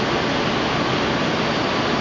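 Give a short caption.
Loud, steady rushing roar of industrial plant noise, such as fans or running machinery, in a large steel mill bay.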